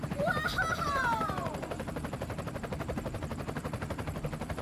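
Toy helicopter running, its spinning rotor making a fast, even rattle. About half a second in, a falling whistle-like tone joins it for about a second.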